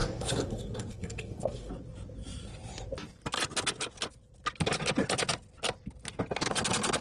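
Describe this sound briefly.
Small hand ratchet clicking in quick runs as bolts on a gearbox mount are tightened.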